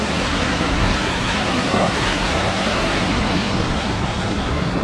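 Steady rush of water from a fast-flowing forest stream and waterfall.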